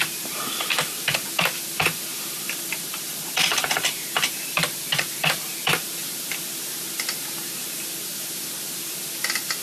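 Typing on a computer keyboard: a run of irregular keystrokes for about six seconds, then it stops, with a few faint clicks near the end.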